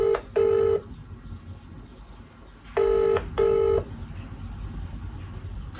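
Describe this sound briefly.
British telephone ringback tone of an outgoing call that has not been answered.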